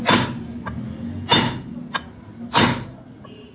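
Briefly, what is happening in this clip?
Hammer striking a steel drift held on a motorcycle crankshaft's flywheel half, driving the crank together during a rebuild.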